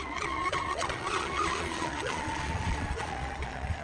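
Twin brushless electric motors of a radio-controlled boat running with a steady high whine that slowly falls in pitch as the boat goes by.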